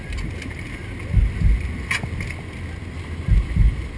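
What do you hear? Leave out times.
Trials bike hopping across large seawall rocks.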